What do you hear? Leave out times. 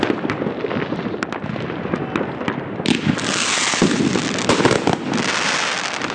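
Aerial fireworks shells in a large display: a continuous barrage of bangs and crackling bursts.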